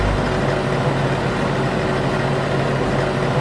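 Countertop electric oven running with its door shut: a steady low hum with a faint hiss.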